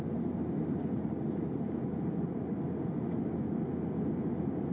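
Steady cabin noise of a Boeing 737-800 airliner in flight: an even, unbroken low rush of airflow and its CFM56 jet engines.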